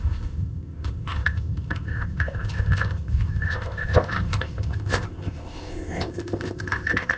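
Light metallic clicks and clinks of timing-chain parts and tools being handled, scattered irregularly, over a faint steady hum.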